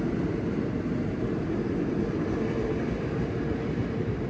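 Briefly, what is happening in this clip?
Pullman Standard R46 subway train pulling out of an underground station: a loud, steady rumble of wheels on rails.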